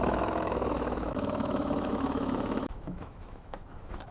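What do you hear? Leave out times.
Cordless power saw cutting through a thick cardboard box.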